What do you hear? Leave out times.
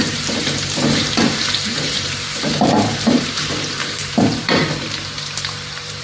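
Sliced shallots and garlic sizzling in hot oil in a wok while a metal spatula scrapes and knocks against the pan.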